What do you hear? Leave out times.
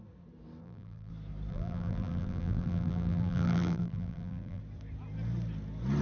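Lamborghini Huracán Performante's V10 revved hard again and again: about nine sharp rising-and-falling revs in two groups.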